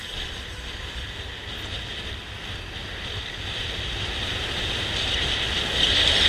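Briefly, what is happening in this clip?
Wind and road noise on a GoPro riding on a moving motor scooter: a steady low rumble and rushing hiss.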